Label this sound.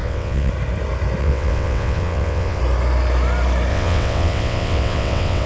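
motorboat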